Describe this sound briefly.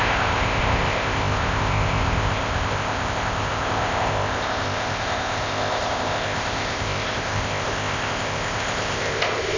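Steady roar of road traffic with a low rumble, heard beneath a concrete overpass.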